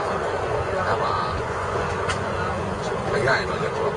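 A man talking in Burmese over a steady low rumble of street traffic.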